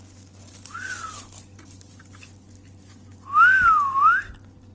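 A person whistling: a short rising-and-falling note about a second in, then a louder, longer note that wavers up, down and up again a couple of seconds later.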